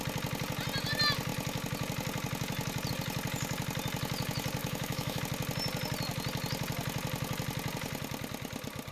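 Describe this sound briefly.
Small engine-driven water pump running with a fast, steady chug while it pumps water out of a pond.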